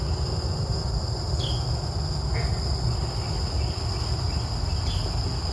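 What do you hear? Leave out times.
Crickets trilling steadily, with scattered short chirps from songbirds, over a low background rumble.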